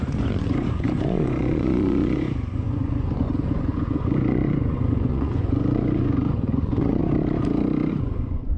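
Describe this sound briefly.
Yamaha WR450F dirt bike's single-cylinder four-stroke engine under way, its pitch rising and falling again and again as the throttle is opened and closed, with rattling from the bike throughout.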